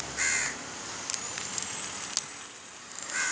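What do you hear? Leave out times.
Crows cawing in short, scattered calls, about eight in all, over a steady hum of street traffic.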